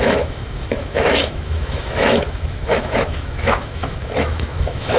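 Soft rustling swishes of yarn cord being pulled through and tightened into knots by hand while netting, about one a second.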